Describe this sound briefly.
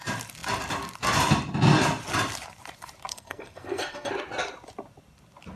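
A wire balloon whisk stirring dry flour and cornstarch in a stainless steel mixing bowl, its wires scraping and clinking against the metal in irregular bursts.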